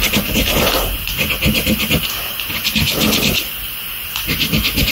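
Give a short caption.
A 50p coin scratching the latex coating off a paper Cashword scratchcard, faint, in short bursts of quick back-and-forth strokes separated by brief pauses.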